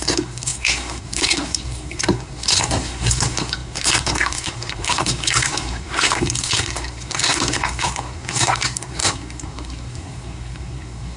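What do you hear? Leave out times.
Hands working slime, with irregular wet clicks and pops as a clear pink jelly-like 'fake water' slime is pressed and stretched.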